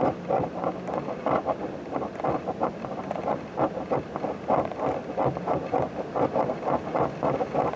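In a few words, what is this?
owl chick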